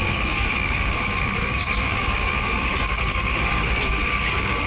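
Daikin inverter air conditioner outdoor unit running with its cover off: a steady high whine and hiss from the inverter compressor. A few short, high chirps sound over it.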